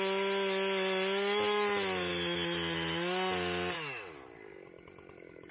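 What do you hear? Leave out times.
Old two-stroke chainsaw running at full throttle cutting into a tree, its pitch sagging and recovering as the chain loads up in the wood.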